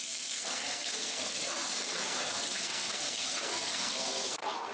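Beef sizzling on a slotted tabletop grill plate over a barbecue burner: a steady hiss that cuts off suddenly near the end.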